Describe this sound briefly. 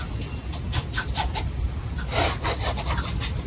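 Flat bristle paintbrush scraping and rubbing acrylic paint across a stretched canvas in a series of short strokes.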